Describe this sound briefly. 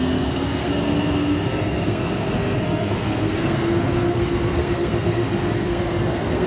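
Loud, steady drone of drilling-rig floor machinery.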